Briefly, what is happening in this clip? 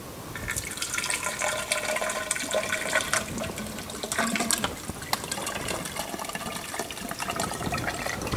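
Water poured from a glass collection bottle into a tall graduated cylinder, splashing steadily with a ringing pitch that rises as the cylinder fills.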